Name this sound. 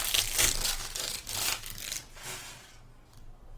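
card pack wrapper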